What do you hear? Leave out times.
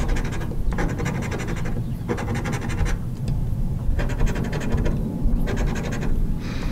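A coin scratching the coating off a paper scratch-off lottery ticket in a run of short strokes with brief pauses between them.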